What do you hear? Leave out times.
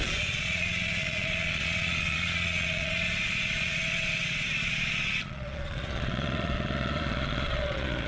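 Petrol pressure washer running steadily while its spray lance hisses onto paving slabs, laying down a cleaning chemical.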